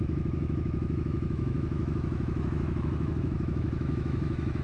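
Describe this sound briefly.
Honda Shadow 750 ACE's liquid-cooled V-twin idling steadily at a stop.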